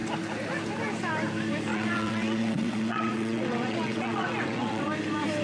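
Dogs barking at a distance with faint, indistinct voices, over a steady low hum.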